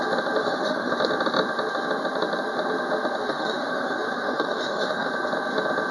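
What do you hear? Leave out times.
Alstom Citadis Dualis tram-train running along the line, heard from inside the driver's cab: a steady mechanical hum of traction motors and wheels on rails, with light scattered ticks.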